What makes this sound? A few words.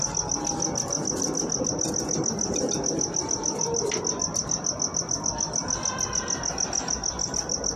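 insect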